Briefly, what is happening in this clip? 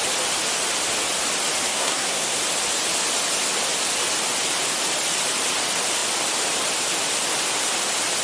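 Nachi Falls, a tall waterfall, sending out an even, steady rush of falling water with no change in level, a hiss weighted toward the high end.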